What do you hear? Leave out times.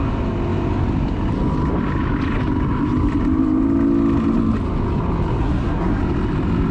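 Yamaha YZ two-stroke dirt bike engine being ridden hard off-road, its pitch climbing and falling over and over as the throttle opens and closes.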